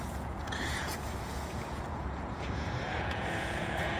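Wind on the microphone: a steady low rumble, with a few faint brief rustles.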